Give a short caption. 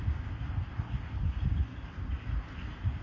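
Wind buffeting the microphone outdoors, an uneven, gusty low rumble with a faint steady hiss behind it.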